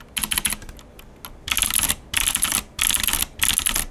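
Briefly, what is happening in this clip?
Typing on a mechanical keyboard with clicky Cherry MX Blue switches: sharp key clicks in bursts of fast keystrokes with short pauses between.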